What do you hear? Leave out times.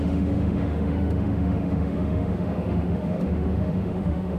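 Steady engine hum and road noise heard from inside the cabin of a moving passenger bus.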